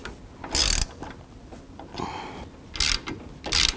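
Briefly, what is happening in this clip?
Hand socket ratchet with a 15 mm socket tightening bolts on a steel bumper bracket.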